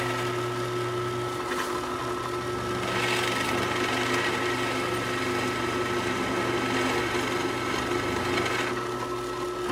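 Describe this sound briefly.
Drill press running steadily with a steady motor hum, its bit boring holes into plywood.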